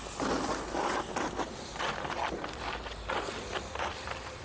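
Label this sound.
grill handling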